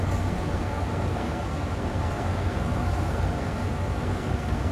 Ln., Fuying Rd., Xinzhuang Dist. - Small alley
Small alley, Sound from Factory, Traffic Sound
Zoom H4n +Rode NT4